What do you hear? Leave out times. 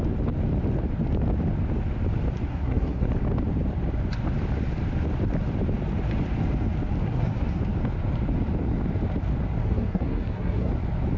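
Steady wind buffeting a rider's camera microphone while riding at race speed on a road bicycle.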